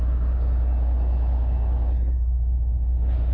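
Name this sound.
boat engine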